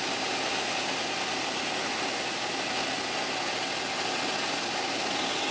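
Metal lathe taking a turning cut on a steel arbor: a steady cutting and machine noise with a high, steady whine that stops shortly before the end. The cut is 30 thou deep at 5 thou per revolution, and the chip is not breaking.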